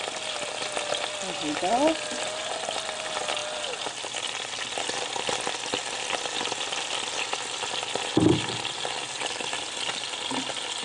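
Sirloin roast sizzling and crackling as it browns in hot avocado oil in a multi-cooker pot, with a brief low thump about eight seconds in.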